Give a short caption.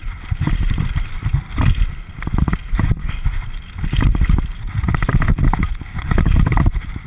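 Mountain bike riding fast down a dirt singletrack: a steady rushing of tyres and riding noise.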